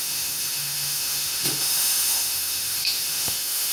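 Cooking oil heating in a hot kadhai, giving a steady faint hiss. There is one brief, sharp high-pitched pop about two and a half seconds in.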